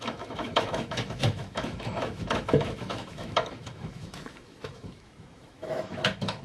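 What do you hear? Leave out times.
Irregular clicks and metallic taps of a screwdriver and screws against a desktop computer's steel case and motherboard as the motherboard screws are driven in, with quieter stretches between the louder clicks.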